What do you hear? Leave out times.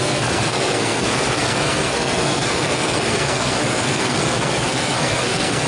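Heavy rain pouring down steadily, a dense, even hiss of downpour that does not change.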